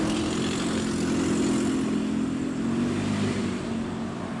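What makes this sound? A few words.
truck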